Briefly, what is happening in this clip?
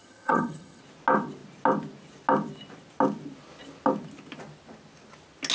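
Hand work on a metal lathe's tailstock, pressing a fitting into a 3D-printed plastic wheel held in the chuck.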